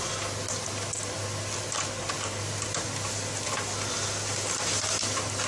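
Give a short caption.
T10 Torx screwdriver driving a small screw into the power analyzer's sheet-metal chassis: scattered light clicks and ticks of the tool working the screw.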